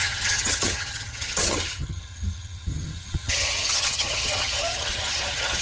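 Motorised plastic Thomas & Friends toy engines running and shoving against each other on plastic track: continuous whirring and rattling clatter from their gears and wheels, with several sharp clicks and knocks. Two short high beeps come near the end.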